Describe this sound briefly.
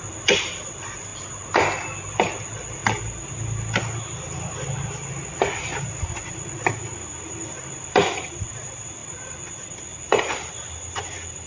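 Metal fork tapping and scraping on a plate while a fish finger is turned in breadcrumbs.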